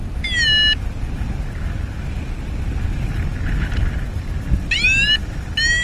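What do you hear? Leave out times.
A paragliding variometer beeping its climb tone.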